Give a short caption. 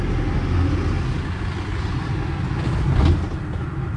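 Cabin noise inside a moving shuttle minibus: a steady low rumble of engine and road noise.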